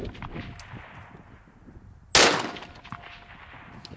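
A single AR-15 rifle shot about two and a half seconds in, with a long echoing tail. A faint ringing tone follows it under a second later. In the first second the echo of a shot fired just before dies away.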